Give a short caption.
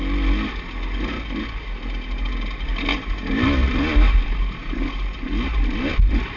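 Two-stroke single-cylinder engine of a KTM 200 XC-W dirt bike, revving up and down over and over while riding a rough trail.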